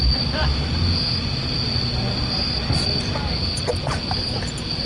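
Crickets chirping in a steady high trill that swells and fades now and then, with a few sharp clicks about three and four seconds in.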